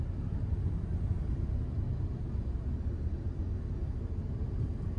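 Steady low rumble of a car heard from inside its cabin, engine and tyre noise as it moves slowly through traffic.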